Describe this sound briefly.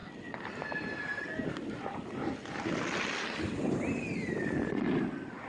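Consumer fireworks going off.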